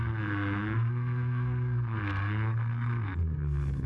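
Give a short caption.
Snowmobile engine running hard, its pitch rising and falling over and over as the throttle is worked through the turns.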